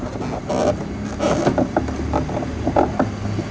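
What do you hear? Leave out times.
Hands knocking and brushing against the plastic dash panel and instrument cluster of a Suzuki Burgman scooter.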